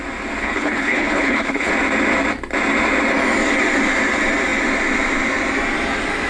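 Static hiss from an old CRT television tuned to a dead channel, cutting out briefly about two and a half seconds in.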